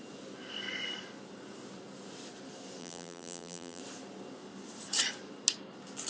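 A low, steady room hum, with a brief faint high tone about half a second in. In the last two seconds there are a few sharp rustles and clicks from the phone being rubbed and shifted as its holder moves.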